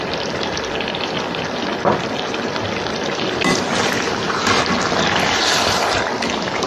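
Chicken curry sizzling in oil in a pan, with tomato puree just poured over it. A spatula then stirs and scrapes through it, with two sharp knocks about one and a half and three and a half seconds in.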